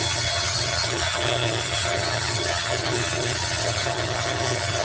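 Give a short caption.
Wood lathe running with a steady hum while a rotary sanding disc is held against the spinning African padauk handle, giving a continuous whirring hiss of power sanding.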